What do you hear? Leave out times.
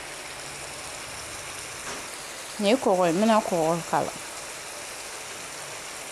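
Steady sizzle of food frying in a pan.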